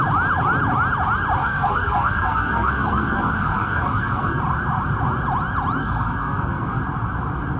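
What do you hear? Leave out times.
Fire truck sirens.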